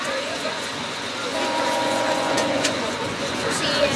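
A diesel locomotive's horn, up ahead at the front of the train, sounds once: a steady chord lasting about a second and a half, a little after the start, over the steady noise of the moving train.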